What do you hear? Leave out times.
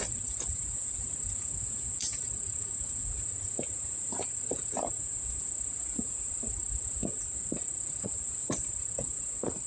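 Insects chirring in an unbroken high drone.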